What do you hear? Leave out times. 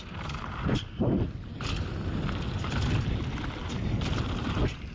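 Mountain bike ridden fast down a dirt trail: tyres rolling over dirt with wind on the microphone, and clicks and rattles from the bike throughout.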